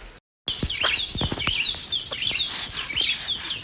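Birds chirping over and over in short high calls, which start after a brief dropout about half a second in. Under them, soft rustles and taps of shredded cabbage being tossed by hand in a plastic basin.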